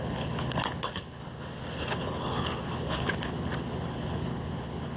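Handling noise from DVDs in a clear plastic multi-disc case: a few sharp plastic clicks about a second in and another a little after three seconds, as the stacked discs are worked off the hub, over a faint steady hum.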